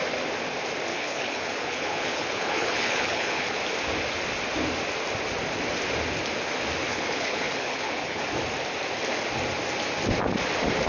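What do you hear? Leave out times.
Heavy rain pouring down in a steady downpour.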